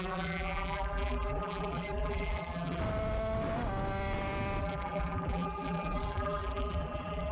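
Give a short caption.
Tuned 50cc Derbi two-stroke motorcycle engine running hard at high revs, its whine climbing slowly with the throttle held open.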